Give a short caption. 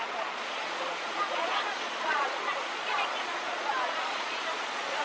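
Steady rush of a small waterfall and the stream pool below it, with small irregular splashes over the constant noise.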